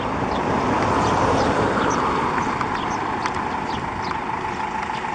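A vehicle passing on the road: a steady rushing noise that swells about half a second in and then eases off a little.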